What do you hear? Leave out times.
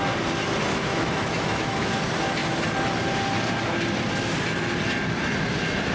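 Four diesel locomotives running light approach and pass close by.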